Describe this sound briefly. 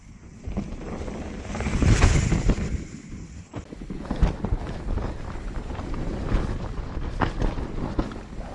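A mountain bike ridden on a dirt forest trail: tyre noise on dirt, wind on the microphone and the bike rattling, rising and falling in several swells.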